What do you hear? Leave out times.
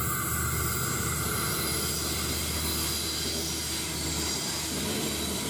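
SCT freight train, hauled by a diesel locomotive, approaching and passing close by, its sound building steadily.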